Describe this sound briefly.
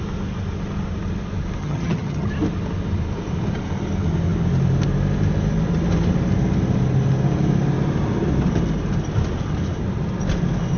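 Vehicle engine and road noise heard from inside the cab while driving in city traffic. A steady low hum.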